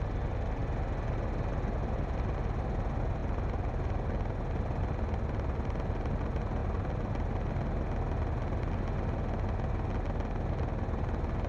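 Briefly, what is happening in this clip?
Helicopter in steady flight, heard close up from its side: constant, loud rotor and engine noise that does not change.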